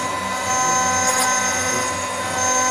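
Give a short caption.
CNC router spindle running a long, slender 55-degree helix finishing end mill along the teeth of a steel gear: a steady whine.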